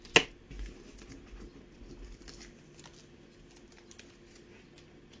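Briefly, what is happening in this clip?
A foil trading-card booster pack being torn open and handled by hand: a run of small crinkles and clicks.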